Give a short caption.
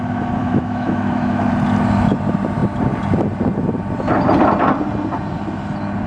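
Komatsu PC200-6 excavator's six-cylinder diesel engine running steadily, with whining tones that come and go and several sharp clanks.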